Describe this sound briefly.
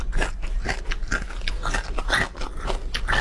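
Close-miked eating sounds: biting into and chewing raw prawns, a dense run of sharp, irregular crunches and clicks.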